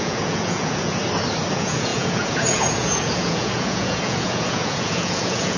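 Forest ambience: a steady, even hiss of background insects, with a few short, high bird chirps about halfway through.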